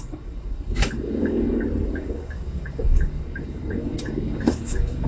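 A vehicle's turn-signal indicator ticking evenly, about three to four ticks a second, over the low rumble of the engine and road, with a few sharp knocks.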